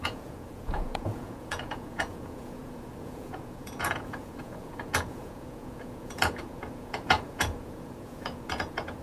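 Irregular light metallic clicks and knocks as a truck's steel clutch pedal arm is fitted onto its pivot in the pedal bracket and handled with a hand tool. The louder knocks come in the second half.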